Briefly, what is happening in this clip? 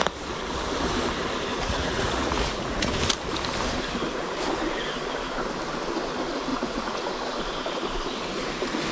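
Small forest stream running and splashing.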